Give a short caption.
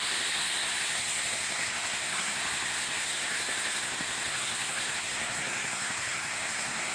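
Steady hiss and splash of a powerful water jet thrown from a tractor PTO-driven centrifugal pump's outlet, with the small tractor's engine running underneath as it drives the pump.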